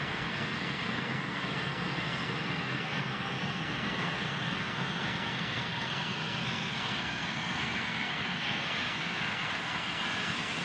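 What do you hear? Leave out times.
Business-jet turbofan engines running.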